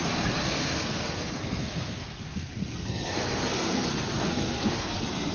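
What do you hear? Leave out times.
Surf breaking and washing up the shore, a steady rush of water, with wind buffeting the microphone.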